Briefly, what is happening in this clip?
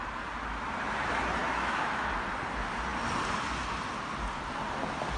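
Road traffic: cars passing one after another.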